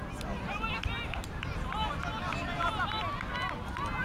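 Distant shouts and calls of rugby players and spectators across the pitch, with scattered sharp clicks.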